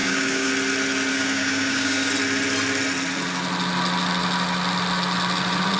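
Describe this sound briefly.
Metal lathe running, its chuck spinning a steel shaft while a cutting tool turns the shaft's end: a steady machine hum over a hissing cutting noise.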